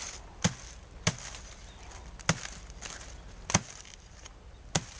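Hand blade chopping five times into the soil and bamboo roots at the base of a bamboo clump to cut out a bamboo shoot: sharp, separate strikes about a second or more apart, the fourth the loudest.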